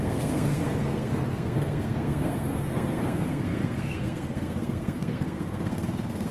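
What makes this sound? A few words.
street traffic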